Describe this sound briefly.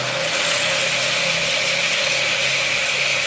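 Electric water pump of a DIY venturi microbubble generator running steadily, with a continuous hiss of water and air forced through the nozzle.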